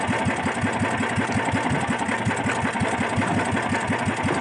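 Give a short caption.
Small boat engine idling steadily, a fast, even chugging.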